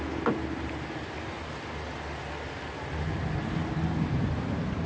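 Car door being opened by its chrome handle: two sharp clicks about half a second apart as the handle is pulled and the latch releases. A low steady rumble of background noise rises about three seconds in.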